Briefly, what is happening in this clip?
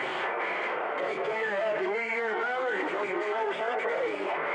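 CB radio receiving distant AM stations on channel 28: garbled, narrow-band voices through the radio's speaker, with a noisy hiss under them.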